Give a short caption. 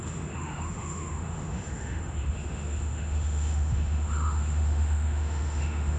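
Evening outdoor ambience: scattered short bird calls and chirps over a steady high insect drone and a low rumble of distant town traffic.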